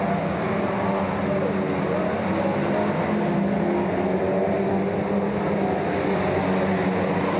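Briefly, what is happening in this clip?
A pack of saloon stock cars racing, many engines running at once in a loud, steady drone whose pitches rise and fall as the cars accelerate and lift off through the turns.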